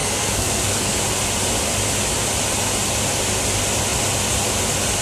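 Steady, even hiss with a faint low hum underneath, unchanging throughout: background noise with no distinct event.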